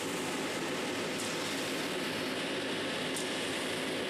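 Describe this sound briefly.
Concrete mixer truck running, a loud steady mechanical rush from its engine and turning drum.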